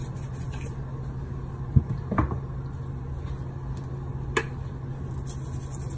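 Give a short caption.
Dry seasoning shaken from shaker containers over chicken in a pan: several bursts of quick rasping shakes, with a few sharp clicks of the containers between them, over a steady low hum.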